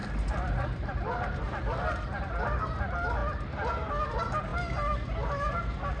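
A flock of geese calling over one another: short honking calls overlapping without a break, over a low steady rumble.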